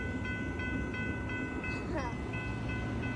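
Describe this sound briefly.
Amtrak passenger train rolling through a level crossing.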